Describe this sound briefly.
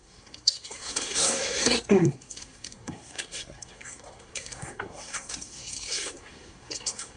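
Wet eating sounds of braised beef ribs being eaten off the bone: irregular chewing, lip smacks and slurps, with the bone end sucked on.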